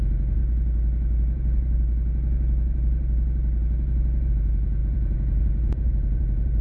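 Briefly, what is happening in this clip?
Ducati Scrambler 1100's air-cooled L-twin idling steadily through an Akrapovic Slip-On Line titanium exhaust, with a low, even note.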